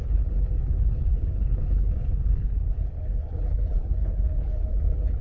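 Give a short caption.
Steady low rumble of a passenger train at speed, heard from inside the carriage, with a faint steady hum above it and the odd light click.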